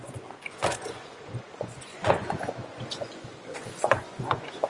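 Scattered knocks, clicks and shuffling from people moving about among wooden church pews, with a few louder bumps.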